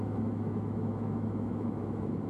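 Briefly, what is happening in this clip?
2001 Mazda MX-5 NB-FL's 1.8-litre four-cylinder engine, fitted with a Jetex Fortex sport exhaust, running steadily at cruising revs, heard from inside the car over tyre and road noise.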